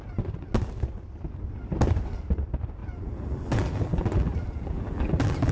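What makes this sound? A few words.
fireworks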